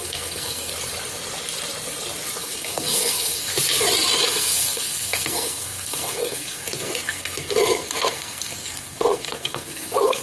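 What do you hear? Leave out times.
A metal spoon and ladle stirring pork curry in a metal pot, with repeated clinks and scrapes against the pot's side, over the steady hiss of the curry sizzling and simmering on the fire.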